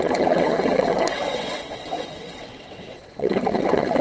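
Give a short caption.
A scuba diver's regulator heard underwater.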